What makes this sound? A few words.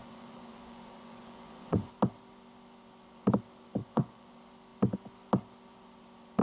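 computer clicks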